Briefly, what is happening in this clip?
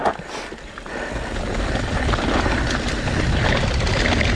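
Mountain bike riding down a dirt trail: wind buffeting the microphone, tyres rolling over dirt and rock, and frequent knocks and rattles from the bike.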